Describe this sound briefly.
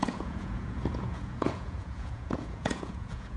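Tennis balls hit back and forth in a warm-up rally on a clay court.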